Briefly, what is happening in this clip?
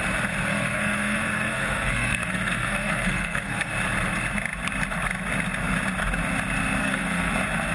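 AMCA speedway race car's engine heard from inside the cockpit, running hard, its pitch rising and falling again and again as the car accelerates and lifts around the dirt oval.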